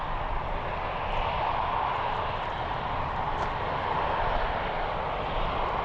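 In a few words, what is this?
jet airliner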